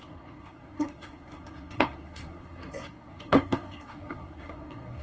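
Spoons and chopsticks clinking and tapping against bowls: a handful of light, scattered clicks, the sharpest about three and a half seconds in.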